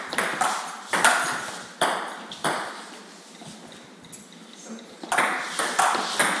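Table tennis rally: a plastic ping-pong ball clicking off paddles and the tabletop in quick succession, each click echoing briefly in the room. The clicks stop for a couple of seconds around the middle, then a new rally starts.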